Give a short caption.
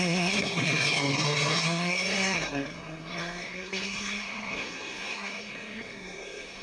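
Several World Rally Cars, including a Citroën DS3 WRC, power through a gravel hairpin one after another.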